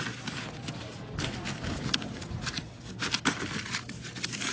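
Filter paper rustling and crinkling as hands slide over it and press it flat onto the filter cloth in a Buchner filter bowl, with a few sharp crackles.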